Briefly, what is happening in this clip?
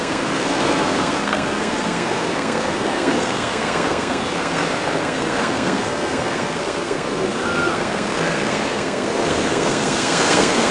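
Waves and surf washing, with wind buffeting the microphone; the rush swells louder a few times.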